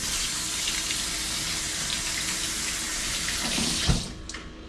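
Kitchen sink faucet running as a hand is rinsed under it: a steady rush of water that starts suddenly and stops about four seconds in, ending with a sharp knock.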